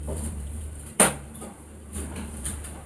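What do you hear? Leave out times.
Whole spices being dropped by hand from a steel plate into a kadai of hot oil: a series of small, sharp clinks and clicks.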